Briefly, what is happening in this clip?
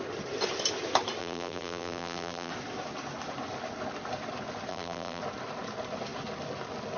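Molten glass quenched in a bucket of water: the water hisses and boils around the red-hot glass, growing louder, with scattered sharp cracks as the glass shatters.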